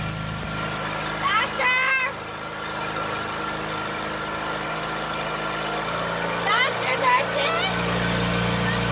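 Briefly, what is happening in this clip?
Motorboat engine running steadily while towing, its pitch stepping up or down a few times, over the rush of water churning in the wake. Short calls and whoops from people's voices come through now and then.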